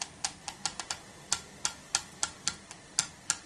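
Light, sharp clicking taps on a plastic formula measuring scoop, a quick irregular run of about four a second, as milk powder is knocked through the openings in the scoop's bottom.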